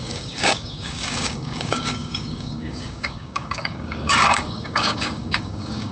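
Metal parts of a GY6 scooter's variator clicking and clinking as they are handled and fitted onto the crankshaft, with a louder rattle about four seconds in.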